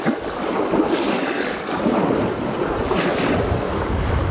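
Small waves washing onto a rocky lakeshore in surges, with wind buffeting the microphone as a low rumble in the second half.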